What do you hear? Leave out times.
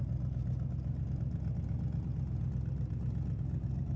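Hot rod V8 idling steadily through short twin side-exit exhaust pipes.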